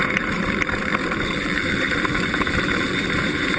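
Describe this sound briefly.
Mountain bike riding down a dirt trail: a steady rush of tyres rolling over dirt and gravel, with constant small rattles and knocks from the bike.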